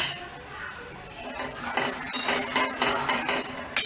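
A ladle knocking and clinking against a nonstick pan and scraping through simmering reduced milk as lemon juice is stirred in to curdle it. A sharp knock comes just after the start, clinks and scraping follow in the middle, and another knock comes near the end.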